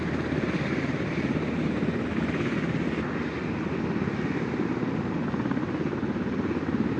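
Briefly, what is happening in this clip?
CH-47 Chinook tandem-rotor helicopters running: a steady, dense rush of rotor and turbine noise.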